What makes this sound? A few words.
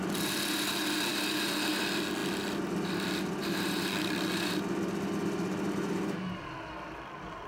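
wood lathe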